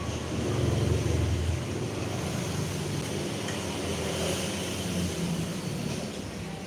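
A low, steady rumble, swelling about a half to one and a half seconds in, under an even background hiss.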